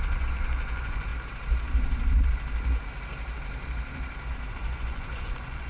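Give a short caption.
Go-kart engines running at low speed as a line of karts rolls slowly round the track, heard over a heavy low rumble of wind and vibration on the kart-mounted camera.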